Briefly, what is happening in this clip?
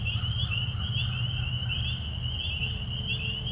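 A steady, high-pitched, rapidly pulsing chorus of calling animals.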